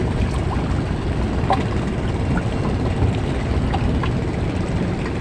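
Steady low rumble aboard a small fishing boat waiting by a mangrove bank, with a few faint short chirps or ticks.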